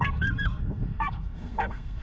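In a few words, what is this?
dog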